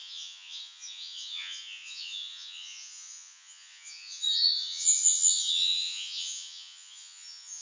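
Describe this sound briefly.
Several songbirds singing together: overlapping chirps, whistled notes and rapid trills.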